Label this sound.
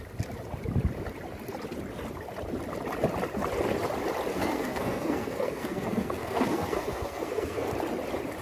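waves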